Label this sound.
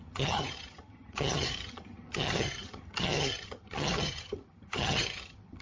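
leaf blower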